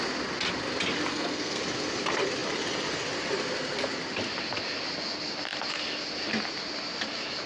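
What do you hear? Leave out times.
Bicycle riding along a road: a steady rush of wind and tyre noise, with scattered sharp clicks and knocks from the bike.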